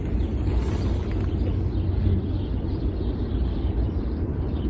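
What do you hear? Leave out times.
Outdoor background noise: a steady low rumble with faint bird chirps now and then.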